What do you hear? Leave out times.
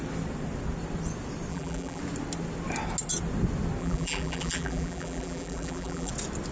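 Irregular sharp metallic clinks and clicks of hand tools and small metal parts being handled, over a steady low hum.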